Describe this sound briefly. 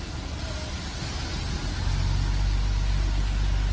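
Fire truck engine and pump running with a steady low hum under a constant rushing hiss of water cannon spray.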